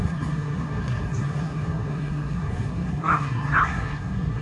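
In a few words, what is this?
dog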